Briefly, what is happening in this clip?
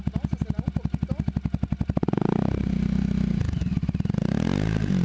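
Italika Vort-X 300R motorcycle engine idling with a smooth, even pulse.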